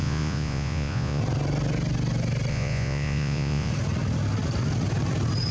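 A motor engine running steadily with a low hum, and a brief high chirp near the end.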